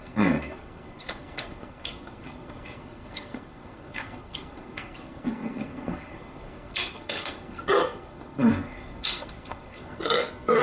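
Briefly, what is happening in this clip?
Close-miked wet mouth sounds of eating: lip smacks and sucking sauce off the fingers, with scattered small clicks.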